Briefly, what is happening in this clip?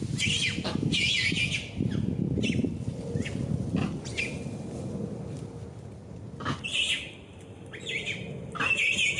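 Infant macaque squealing: a string of short, shrill, squawking calls at irregular intervals, typical of a baby monkey protesting at being refused the teat during weaning.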